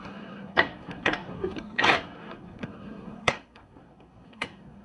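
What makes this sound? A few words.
tools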